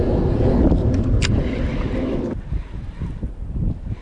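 Wind rumbling on the microphone while a baitcasting reel's spool spins out line during a cast. The spinning stops abruptly about two and a half seconds in, and there is a brief sharp sound about one and a half seconds in.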